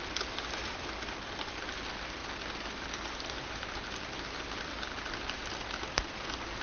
Quayside, Newcastle upon Tyne, UK - Quayside
Walking Festival of Sound
13 October 2019
Snapping twigs and taxi on cobbles. Heavy rain.